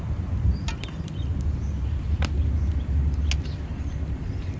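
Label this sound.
knife whittling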